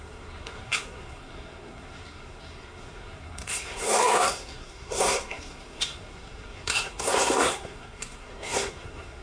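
Chopsticks and a spoon working through a pot of saucy spicy octopus-and-noodle stew: a light click about half a second in, then a run of short wet scraping and sloshing sounds, the two longest about halfway through and about three quarters through.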